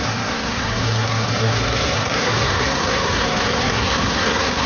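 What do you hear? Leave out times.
2001 Honda Civic engine idling, heard up close in the engine bay, with a steady hum and some wavering higher tones.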